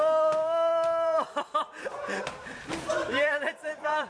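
A long drawn-out "ohhh" exclamation at one steady pitch, held for about a second and a half, followed by short bursts of laughter near the end.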